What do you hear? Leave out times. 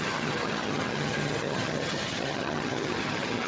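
Loaded coal hopper cars of a long freight train rolling past at steady speed: a constant heavy rumble with wheels clattering over the rail joints, and faint wheel-squeal tones now and then.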